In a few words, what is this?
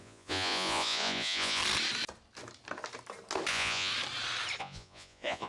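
power drill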